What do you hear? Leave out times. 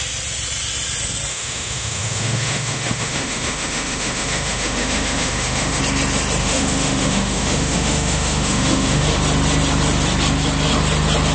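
Tarantula 1/2" high-pressure jetting nozzle spraying water inside a clear plastic tube: a steady, loud hiss of spray over a steady low hum.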